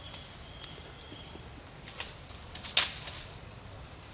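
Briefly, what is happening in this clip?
Forest ambience.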